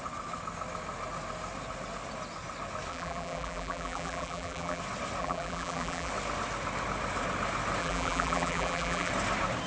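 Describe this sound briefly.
Iveco Trakker tractor unit's diesel engine running as the truck hauls a loaded lowboy trailer toward the listener, growing steadily louder as it comes close.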